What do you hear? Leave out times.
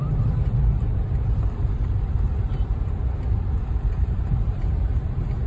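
Road noise heard inside a moving car's cabin.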